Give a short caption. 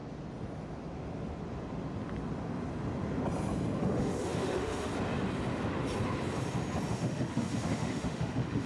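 Locomotive-hauled five-car tour train (two electric locomotives.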